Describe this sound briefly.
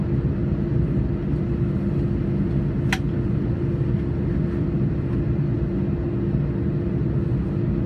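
Airbus A321 cabin noise on the ground: the engines' steady hum, a constant tone over a low rumble, with a few faint clicks.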